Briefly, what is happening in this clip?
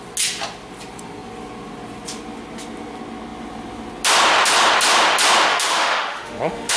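A few light metallic clicks of the Beretta 87 Target .22 LR pistol being handled.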